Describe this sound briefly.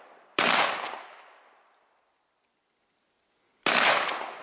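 Gunshots fired at vegetables set on a tree stump.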